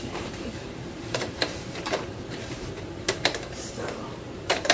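A scattering of short, light clicks and knocks at irregular moments, some in close pairs, as the parts of a Graco Slim Spaces baby swing are handled and fitted together.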